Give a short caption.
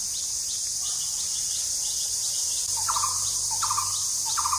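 Blue-throated barbet calling.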